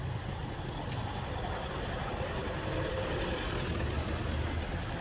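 Pickup truck's engine running close by, a steady low rumble.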